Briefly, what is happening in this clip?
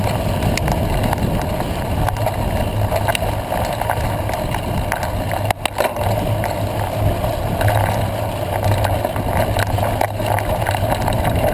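Mountain bike rolling fast over a dirt road, heard through a bike-mounted camera: steady wind rush on the microphone with a constant rattle and crunch of tyres and frame over the rough ground.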